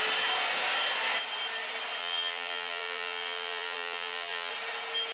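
Knock-off Revlon One-Step-style hot-air brush running on its high setting: a steady rush of blowing air with a motor whine. It cuts off abruptly near the end.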